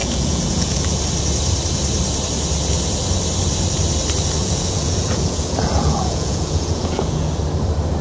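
Steady high-pitched drone of insects, fading near the end, over a low rumble, with a few faint small clicks as an eggshell is picked off by hand.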